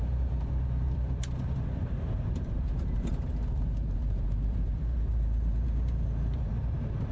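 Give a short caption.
Lorry's diesel engine and road noise heard from inside the cab while driving, a steady low rumble with a few light clicks.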